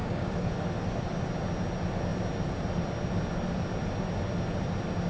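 Steady low rumble of airflow and jet engines inside an airliner's cockpit on final approach, landing gear down and flaps at the landing setting, with a faint steady high whine above it.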